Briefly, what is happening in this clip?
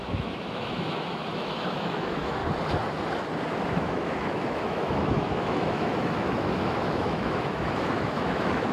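Rushing whitewater of Class I river rapids around a canoe, with wind buffeting the microphone.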